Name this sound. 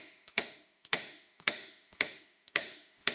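hammer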